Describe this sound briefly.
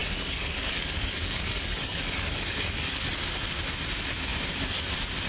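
Freight train of open-top wagons rolling past on the track beside the platform: a steady rumble and rattle of wheels on rail.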